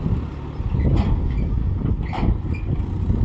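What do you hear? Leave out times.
Mahindra diesel tractor engine running steadily while it hauls a tipper trolley, with several sharp clanks and rattles from the trolley.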